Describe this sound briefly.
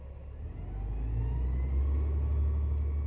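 A Mack LEU garbage truck's natural-gas engine idling with a steady low hum. Bins and recyclables knock and clatter as they are emptied into the McNeilus rear-loader hopper.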